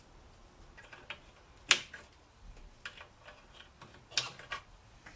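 Plastic clicks and light rattling of 6-pin and 8-pin GPU power cable connectors being handled and pushed into the power sockets on a mining motherboard: a sharp click about one and a half seconds in and two more near the end.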